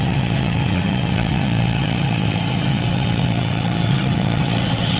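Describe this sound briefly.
Heavy diesel construction machinery, an excavator or dump truck engine, running steadily with a low even drone.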